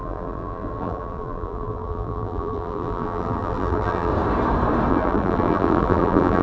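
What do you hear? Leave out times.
CSX freight train's tank cars and flatcars rolling past close by.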